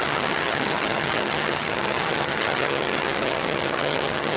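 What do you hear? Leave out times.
Heavy rain pouring steadily in strong wind, with occasional low gusts buffeting the microphone.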